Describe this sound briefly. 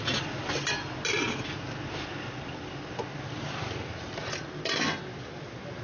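Street food stall ambience.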